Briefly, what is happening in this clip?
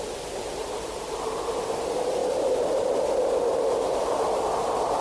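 Muddy rehearsal-tape recording of a black metal band, heard as a dense wall of muffled mid-range noise with no clear beat.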